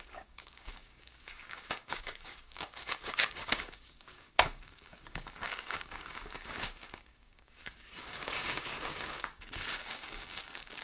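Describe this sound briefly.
Thin plastic packaging crinkling and rustling as a poly mailer bag and small plastic bags are handled and opened, with several sharp snaps standing out.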